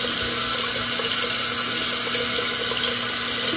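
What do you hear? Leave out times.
Bathroom sink tap running cold water into the basin: a steady, even rush of water.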